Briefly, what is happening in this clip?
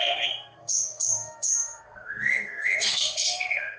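Caged long-tailed shrike (cendet) singing non-stop, stringing together mimicked calls of other birds.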